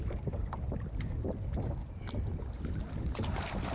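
Wind buffeting the microphone and water slapping and knocking against a plastic kayak hull, with louder splashing from about three seconds in.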